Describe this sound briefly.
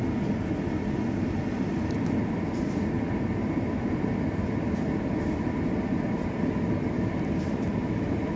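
Steady drone of an airliner cabin in cruise: jet engine and airflow noise heard from a window seat, even and low-pitched throughout.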